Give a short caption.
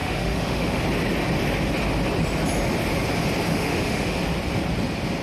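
Indian Railways express train pulling into a station platform.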